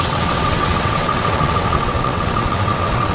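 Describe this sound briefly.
New York City subway F train running, a loud steady rumble with a constant high whine.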